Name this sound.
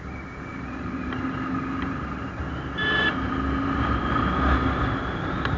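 motorcycle engine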